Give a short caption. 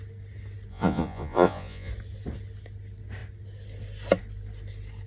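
Fingers handling a white plastic container and picking at dried glue on it.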